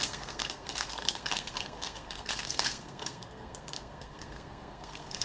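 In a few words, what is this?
card pack wrapper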